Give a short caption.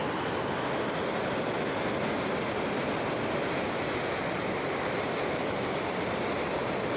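Rough sea breaking on a rocky shore.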